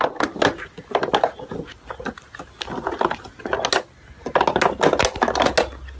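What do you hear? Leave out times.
Rhodesian Ridgeback puppies making small, irregular smacking and clicking mouth and movement noises in bursts, with quieter gaps between them.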